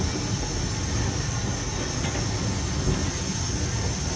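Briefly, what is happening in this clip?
Steam locomotive heard from its own footplate: a steady hiss of steam over a continuous low rumble.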